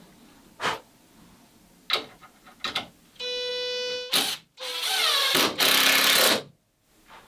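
Handheld power drill/driver fastening a wooden ribband to a boat mold. First come a few sharp knocks, then the motor whines steadily for under a second. After another knock it runs again with its pitch sagging under load, and ends in about a second of loud, harsh grinding as it bites into the wood.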